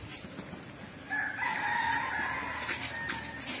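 A single drawn-out, high-pitched animal call lasting about two seconds, starting just over a second in and fading out near the end.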